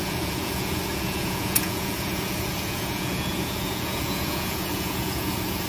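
Steady low rumble and hum of a parked airliner heard at its open cabin door, with a single faint click about one and a half seconds in.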